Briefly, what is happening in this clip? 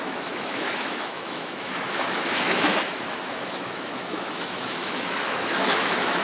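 Waves washing onto a coral reef shore.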